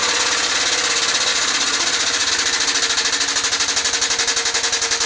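Shop-built single-ram press brake powering its ram down through several flat bars at once. Its drive starts suddenly and runs with a fast, even pulsing over a steady hum.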